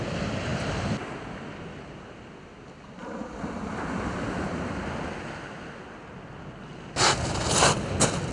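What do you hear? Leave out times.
Sea waves washing on the beach.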